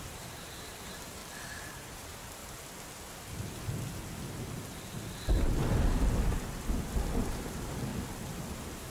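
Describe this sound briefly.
Steady rain with one long roll of thunder.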